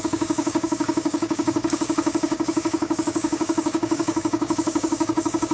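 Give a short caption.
Air compressor running steadily under a paint spray gun that hisses in many short bursts and a few longer passes as the trigger is worked, spraying paint onto the steel louvres of a metal gate.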